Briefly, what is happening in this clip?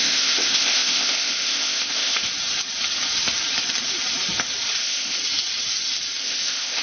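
Hot oil sizzling steadily in a frying pan on a gas burner.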